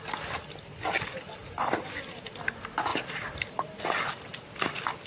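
Raw chicken pieces being mixed by hand in a metal pan with a wet spice marinade: irregular wet squelches and small clicks as the pieces slap together and against the pan.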